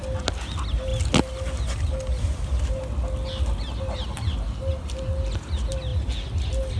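Birds calling faintly in the background, a short call repeated over and over with scattered higher chirps, under a low rumble. About half a second in come two sharp clicks, under a second apart, the loudest sounds here.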